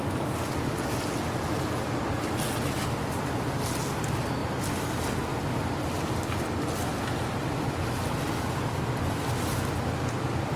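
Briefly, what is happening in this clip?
Steady low rushing noise, with a few faint crinkles and rustles as gloved hands fold shredded chicken in a plastic-lined steam-table pan.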